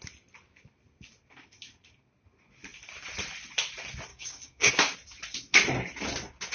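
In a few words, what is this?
strip curtain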